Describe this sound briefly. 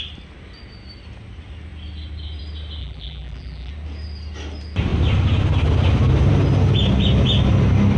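A small bird chirping.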